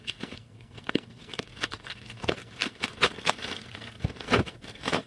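A shipping package being torn open by hand, its wrapping crinkling and tearing in an irregular run of crackles and snaps, a few louder ones in the second half.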